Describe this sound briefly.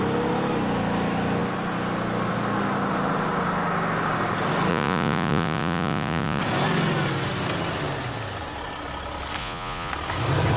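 Mercedes GLE 350d diesel SUV driving up with an aftermarket Active Sound actuator system playing a deep, AMG-style V8 burble over the diesel engine. The revs rise and fall in several surges.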